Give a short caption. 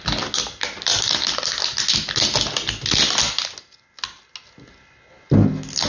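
Crinkling and tearing of the paper-and-plastic wrapping on an L.O.L. Surprise ball as fingers pick and peel a layer off.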